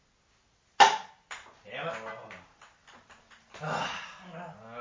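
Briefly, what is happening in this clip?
Ping-pong balls bouncing off a beer-pong table and plastic cups: a series of sharp clicks.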